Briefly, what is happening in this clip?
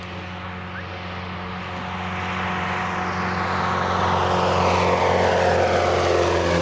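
A propeller-driven radio-controlled model airplane approaches and flies low past, growing steadily louder.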